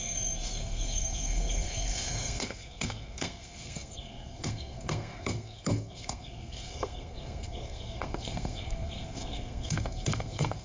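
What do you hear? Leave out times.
Wooden pestle pounding and mashing green oleaster fruit in a plastic bowl on a wooden chopping board.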